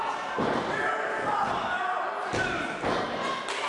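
A few heavy thuds and slams of wrestlers' bodies hitting the wrestling ring's canvas, over a gym crowd's chatter and shouting voices.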